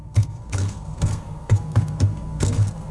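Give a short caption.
Metal poker raking and knocking through the glowing coals and ash in a wood stove's firebox, breaking the embers up into a bed of hot coals.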